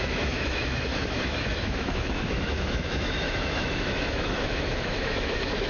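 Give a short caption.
Freight cars of a long train rolling past close by: a steady rumble and rattle of steel wheels on the rails, heaviest in the low end, with no break in it.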